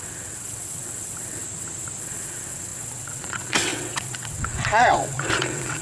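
A disc golf putt missing low: about three and a half seconds in, the disc knocks sharply against the lower part of the metal basket, and about a second later a man gives a short wordless groan. A steady high insect buzz runs underneath.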